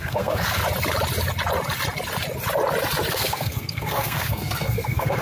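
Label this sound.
water splashing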